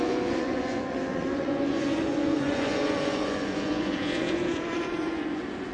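Racing superbike engine held at high revs through a corner, a steady drone whose pitch drifts slowly and eases off slightly near the end.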